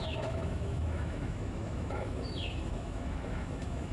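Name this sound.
bird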